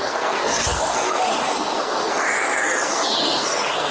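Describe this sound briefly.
Steady rushing of a river stream.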